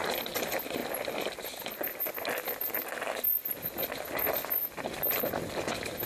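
Mountain bike rattling down a rough, stony trail: an irregular stream of clicks and knocks from the tyres striking stones and the bike's chain and frame shaking, briefly easing off about three and a half seconds in.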